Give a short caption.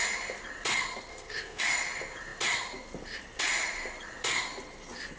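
Model Southworth steam pump (a Weir-type boiler feed pump) running on steam: a sharp clack with a short hiss of steam at each stroke.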